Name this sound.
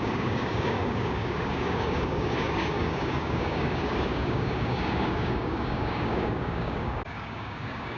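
jet airliner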